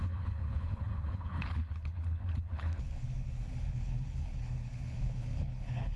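Loud, deep rumbling surge of seawater flooding into the ferry as it is scuttled, with some crackling in the first half; the sound changes abruptly about halfway through.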